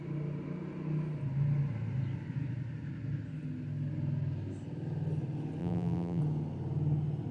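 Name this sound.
motorcycle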